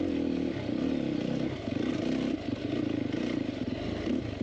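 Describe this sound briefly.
The single-cylinder four-stroke engine of a 2021 Sherco 300 SEF enduro motorcycle running under load on trail, its revs rising and falling with the throttle.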